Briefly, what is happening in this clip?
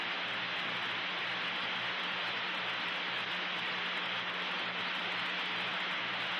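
Steady radio-channel hiss on an open NASA communications loop between transmissions, with a low buzzing hum underneath.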